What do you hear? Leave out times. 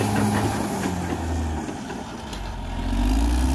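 Caterpillar D6R XL bulldozer's diesel engine working under load.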